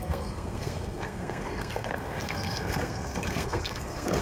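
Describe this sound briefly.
Eating sounds: spoons and forks clicking and scraping on paper-lined plates, and chewing.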